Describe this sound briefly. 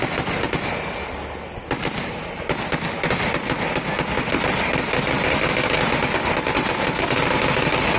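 Fireworks going off in a rapid, dense barrage of firecracker bangs, like machine-gun fire.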